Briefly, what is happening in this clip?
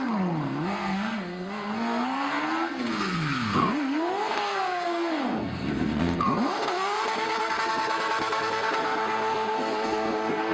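Modified Smart car's engine revving hard.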